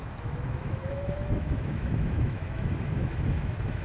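Wind rumble on the microphone and road noise from a moving electric bicycle, steady throughout, with a faint thin whine rising slightly in pitch during the first second or so.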